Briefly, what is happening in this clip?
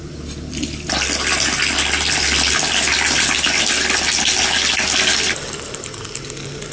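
Water poured from an enamel kettle into flour in a metal basin.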